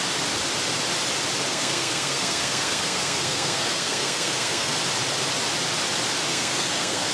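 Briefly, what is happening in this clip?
Waterfall pouring steadily into a rock pool: an even, unbroken rush of water.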